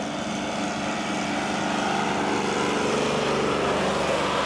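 Motorcycle engine running steadily while riding along a road, joined by a diesel farm tractor's engine that grows louder about halfway through as the bike draws alongside it.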